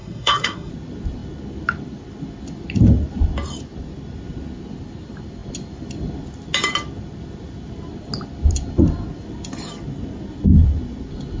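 Carbonated Chilsung Cider fizzing over kiwi pieces in a glass bowl: faint, scattered clicks and pops of bubbles bursting. A few soft low thumps come in between.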